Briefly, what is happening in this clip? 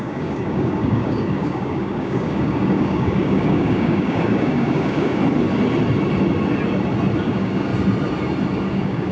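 Vande Bharat electric multiple unit train rolling past along the platform as it arrives.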